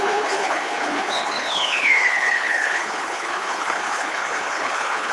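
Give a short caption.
A zip line trolley running out along the steel cable.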